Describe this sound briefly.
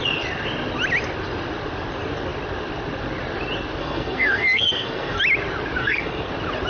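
Tristram's starlings calling in short whistles that swoop up and down in pitch: a few scattered calls.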